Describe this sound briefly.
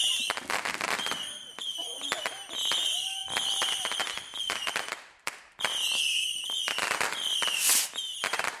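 Aerial fireworks going off in quick succession: a long run of sharp bangs and crackling bursts, one after another, with only brief gaps.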